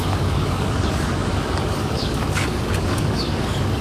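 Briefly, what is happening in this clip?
Outdoor background of a steady low hum, with small birds chirping briefly now and then.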